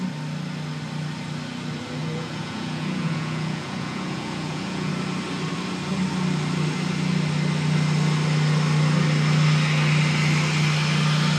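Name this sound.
motor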